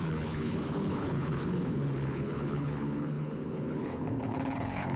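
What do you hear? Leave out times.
A pack of air-cooled single-cylinder pit bikes with 140–160 cc engines revving hard as they pull away from a race start and run past.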